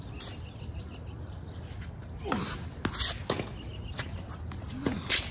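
Tennis rally on a hard court: a few sharp pops of the ball being struck by racket strings and bouncing off the court surface, the loudest a little under three and a half seconds in.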